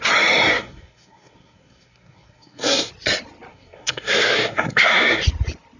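A man crying: breathy sobs and gasps in short bursts, two near the start and a run of shorter ones about halfway through, as he chokes up between words.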